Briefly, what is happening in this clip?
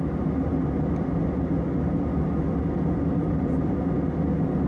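Airbus A321 cabin in cruise: a steady drone of its IAE V2500 turbofans and the airflow over the fuselage, with several steady tones in the hum.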